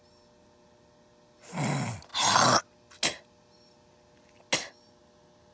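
A person coughs: two long coughs about two seconds in, then two short ones a second or so apart. Under them, a faint steady electric hum from the bare box fan motor.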